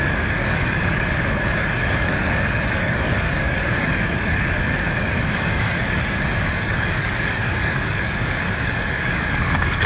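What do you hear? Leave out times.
Zipline trolley running at speed along the steel cable: a steady high whine from the pulley wheels over heavy wind rushing past the microphone.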